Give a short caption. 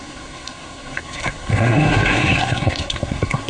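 Water gurgling and sloshing around an underwater camera as a snorkeler swims just below the surface.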